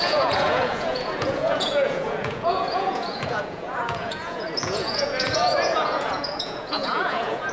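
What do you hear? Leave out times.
Basketball game sounds in a large, echoing gym: a steady mix of crowd voices and shouts over the thud of the ball being dribbled on the hardwood court.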